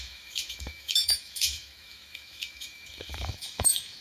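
Scissors snipping coriander over a steel pan and a steel spoon clinking against the pan: a scatter of short clicks and metallic clinks, some with a brief ring, the loudest near the end.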